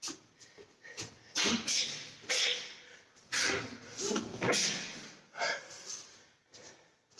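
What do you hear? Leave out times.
A karateka's short, sharp, hissing exhalations and grunts in quick clusters, breathing out with each strike while shadowing combinations.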